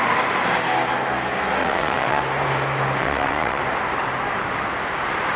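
Steady city street traffic noise with vehicle engines running. A low engine drone swells about two seconds in and fades about a second later.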